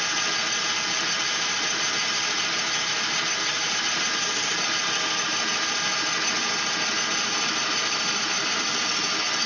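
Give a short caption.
Metal lathe running steadily while the cutting tool turns down the outside of a metal tube, a constant whine of several steady tones over the machine's running noise.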